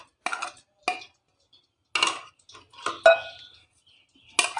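A plate knocking and scraping against the rim of a glass mixing bowl as spices and cut potato are tipped in: a handful of separate clinks and scrapes, the loudest about three seconds in and near the end.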